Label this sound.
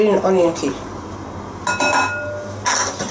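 mixing bowl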